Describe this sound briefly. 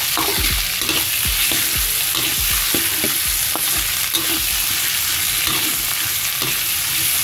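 Metal spatula scraping and clinking against a pan as onions and tomatoes stir-fry in sizzling oil. The scrapes come irregularly over a steady sizzle.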